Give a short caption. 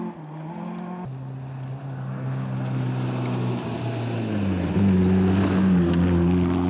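Rally car engine revving hard through the gears, its pitch climbing and dropping again and again with each shift and lift.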